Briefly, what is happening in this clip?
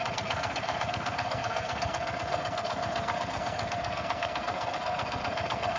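Kubota RT140 walking tractor's single-cylinder diesel engine idling steadily, with a fast, even chugging beat.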